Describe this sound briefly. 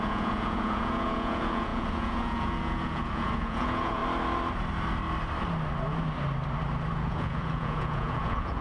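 Race car engine heard from inside the stripped, caged cockpit at speed, loud and steady, its pitch climbing through the gears and dropping at each shift or lift, over heavy road and wind noise.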